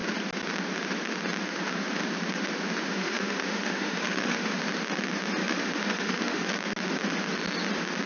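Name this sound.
hiss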